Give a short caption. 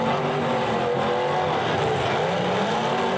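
Several demolition derby cars' engines revving up and falling back again and again, overlapping into a loud continuous din as the cars drive and ram one another on dirt.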